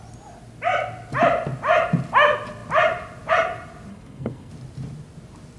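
Black Labrador barking six times in quick succession, about two barks a second. Two short, sharp clicks follow near the end.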